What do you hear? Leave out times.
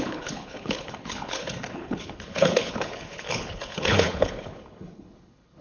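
Young bucking bull bucking with a dummy strapped to its back: repeated thuds of its hooves landing on dirt.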